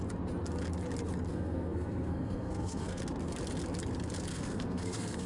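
Steady road and engine noise inside a moving car's cabin, with a few crinkles of a chip bag being reached into.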